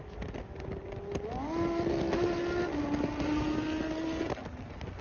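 Car engine at highway speed under steady road and wind noise. Its note glides up about one and a half seconds in, holds steady, drops to a lower pitch a second later and fades near the end.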